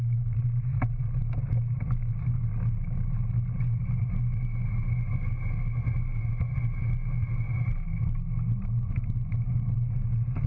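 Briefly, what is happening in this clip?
Steady low drone of riding along pavement on a dual-suspension bike.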